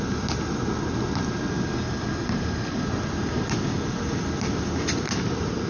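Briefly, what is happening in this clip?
Basketball bouncing on a hard outdoor court: about ten sharp, irregularly spaced thumps over a steady low background rumble.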